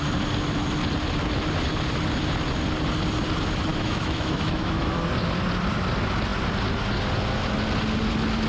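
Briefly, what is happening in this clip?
Racing car engine running hard.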